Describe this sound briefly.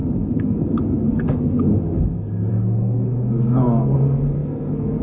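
Inside the cabin of a Porsche Taycan electric car on the move: a steady road and tyre rumble.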